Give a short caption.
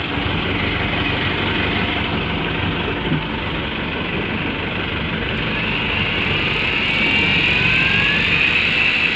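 Fishing boat's engine running at idle under the motor whine of a Command X-8 electric reel winding in a hooked fish.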